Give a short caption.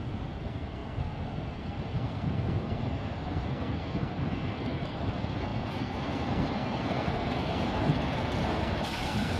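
CFR class 60 diesel-electric locomotive running under power as it moves passenger coaches, its engine and the rolling wheels heard over the rails.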